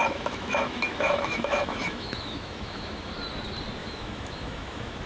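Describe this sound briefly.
Water poured from a black camp kettle into ceramic mugs.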